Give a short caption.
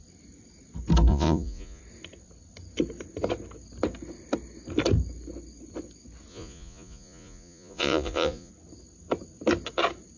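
Irregular clicks and knocks of a metal bulkhead connector being handled and fitted against a metal shelter wall.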